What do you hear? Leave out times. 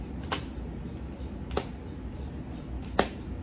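Tarot cards being handled.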